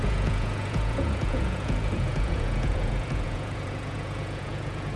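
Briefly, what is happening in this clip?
The 2021 VW Golf 8 GTI's 2.0-litre turbocharged inline-four idles steadily.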